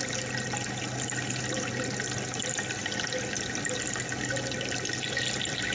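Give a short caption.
Aquarium filter running: water bubbling and trickling with a constant patter of small drips and splashes, over a steady low hum.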